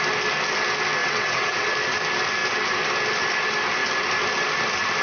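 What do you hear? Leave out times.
An electric blender-grinder runs steadily with a high motor whine, blending phalsa berries with sugar and water.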